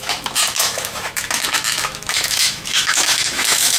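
Crinkling and crackling of a vacuum-sealed foil pouch being gripped and pulled at its top seam to open it. The crackles come in an irregular run that grows busier in the second half.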